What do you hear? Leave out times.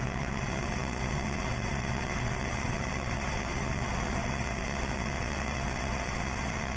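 Cessna 172's piston engine and propeller droning steadily in flight, with wind rushing over the strut-mounted camera.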